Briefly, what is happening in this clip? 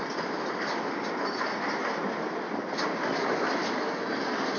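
Freight train boxcars and flatcars rolling past at close range: a steady noise of steel wheels on rail.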